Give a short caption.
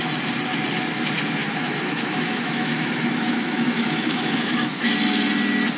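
Printrbot-style RepRap 3D printer running: its stepper motors whir and whine steadily as the print head and bed move while laying down a print.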